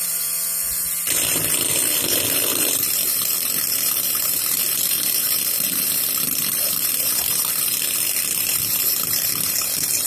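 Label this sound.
electric motor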